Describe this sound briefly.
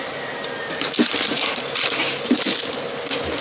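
Scattered light clicks and rustles of toys being handled: foam squishy toys taken out of a plastic basket and packed into a cloth shopping bag.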